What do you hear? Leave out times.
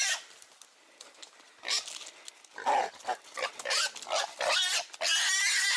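Wild boar squealing.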